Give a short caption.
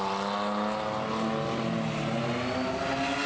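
BMW E30 doing donuts: the engine is held at high revs with the rear tyres spinning and screeching. The revs waver and climb a little.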